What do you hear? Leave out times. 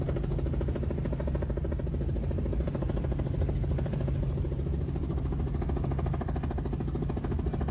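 Helicopter in flight heard from inside the cabin: a loud, steady drone of engine and rotor with a strong low hum.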